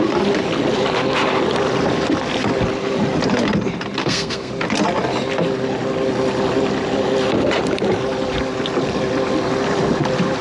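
Boat motor running steadily, with scattered sharp knocks and clatter over it.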